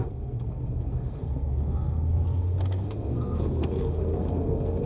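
Land Rover LR4 driving, heard from inside the cabin: a steady low engine and road hum as it speeds up. A faint whine rises slowly in pitch over the last couple of seconds, with a few light clicks.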